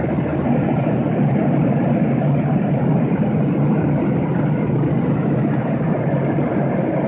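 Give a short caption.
Steady cabin noise of a jet airliner in flight: the constant drone of the turbofan engines and rushing airflow, heard from a window seat beside the engine.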